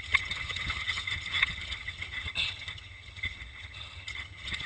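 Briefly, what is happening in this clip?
Downhill mountain bike rattling and clattering over a steep, slippery, rough track, with a steady rumble of tyres on mud and many sharp knocks from the bike. Heard through a rider-mounted camera.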